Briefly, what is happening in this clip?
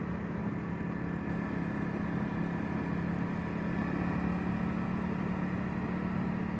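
Honda CRF250L's single-cylinder four-stroke engine running as a steady drone at an even cruising speed, heard on board the bike along with wind and road noise.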